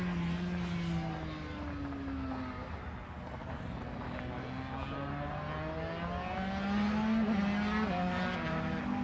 Donington Park Circuit, Derby, United Kingdom - British Motorcycle Grand Prix 2004 ... 125 ...
British Motorcycle Grand Prix 2004 ... 125 free practice ... one point stereo mic to mini-disk ...
24 July, 09:00